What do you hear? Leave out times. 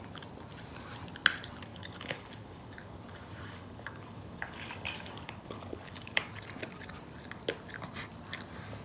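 A Pekingese crunching dry kibble from a stainless steel bowl: irregular, sharp, faint crunches.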